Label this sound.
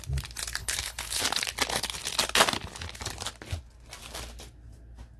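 card pack wrapper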